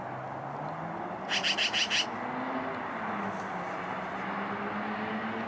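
A magpie's harsh chatter, five quick calls in a row about one and a half seconds in. Under it, a steady traffic hum with a vehicle's engine note slowly rising and falling.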